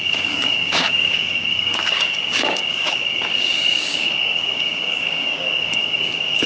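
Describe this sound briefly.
Wood fire crackling in a steel portable fire pit, with a few sharp pops, over a steady high cricket trill.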